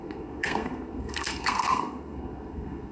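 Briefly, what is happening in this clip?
Small plastic toy dishes, a cup and a plate, clicking and clattering as they are handled and set down in a plastic toy sink: scattered sharp taps.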